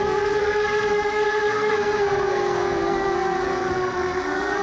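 Brushless motors and propellers of an x210 FPV racing quadcopter in flight, a steady high-pitched motor whine whose pitch wavers and dips slightly about three seconds in as the throttle changes.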